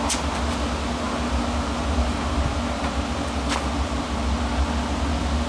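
A steady low mechanical hum, like a fan or motor running, with a few light clicks near the start and another about three and a half seconds in.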